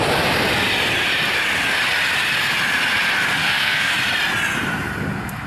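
Passenger train hauled by an electric locomotive passing close by at speed: wheels running on the rails with a loud hissing rail noise that slowly falls in pitch, then fades about a second before the end as the last coaches go by.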